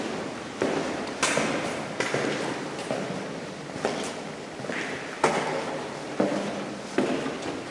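Slow, uneven footsteps on a hard floor, about one step a second, echoing in a bare empty room.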